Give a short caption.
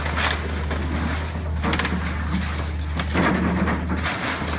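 A Hitachi excavator's bucket crushing and tearing apart a wooden house's roof and walls: repeated loud cracks, crunching and splintering of timber, shingles and siding as debris falls, over the steady low hum of the excavator's diesel engine.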